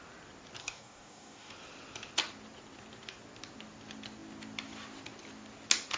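Small screws and a screwdriver clicking and tapping against a clear acrylic Raspberry Pi 4 case as it is screwed together: a few sharp clicks over faint handling, the loudest two near the end.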